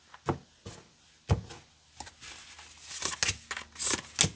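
Tarot cards being handled and laid out on a wooden table: cards slid off the deck and set down with short taps, and a papery rustle of cards rubbing together about three to four seconds in.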